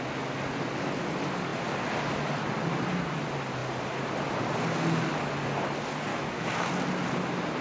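A boat's engine drone, a low hum that wavers slightly in pitch, over a steady wash of surf and wind noise on the microphone. A brief swell of hiss comes near the end.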